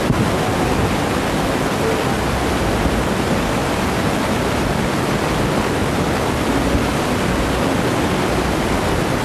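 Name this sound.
ambient noise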